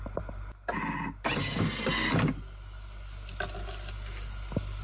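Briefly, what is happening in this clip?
Rolled oats pouring from a paper bag into a Thermomix's stainless-steel mixing bowl.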